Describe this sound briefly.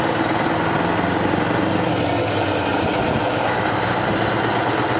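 Scania R500 truck's V8 diesel engine pulling on the road, its pitch rising and falling several times, with wind and tyre noise heard through the open cab window.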